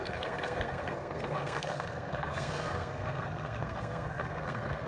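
Steady low rumble of a running vehicle engine, with a few faint clicks in the first couple of seconds.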